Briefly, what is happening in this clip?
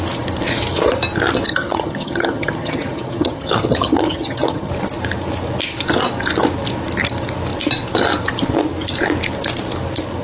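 Close-up eating of small raw shellfish: irregular sharp clicks and cracks of shells being bitten and handled, shells knocking in a ceramic dish, and chewing.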